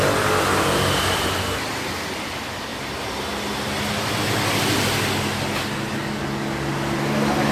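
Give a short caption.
Isuzu Panther Hi Sporty's 2.5-litre diesel engine idling steadily, with a broad rushing noise behind it.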